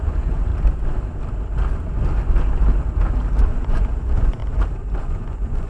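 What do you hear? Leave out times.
Steady low rumble of a car driving, engine and road noise heard inside the cabin, with a few faint clicks.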